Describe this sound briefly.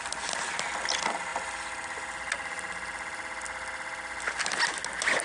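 Baitcasting reel being cranked to retrieve a chatterbait and bring in a hooked bass.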